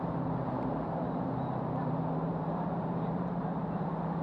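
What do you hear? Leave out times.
A motor vehicle engine running with a steady low hum over road noise.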